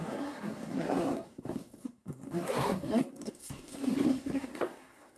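Zipper on a padded fabric carry case being pulled open around the case's edges, in several pulls with short breaks.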